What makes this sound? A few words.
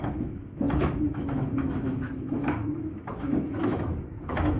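windmill machinery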